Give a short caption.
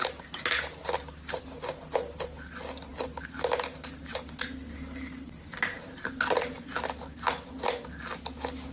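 Close-up biting and chewing of wet chalk.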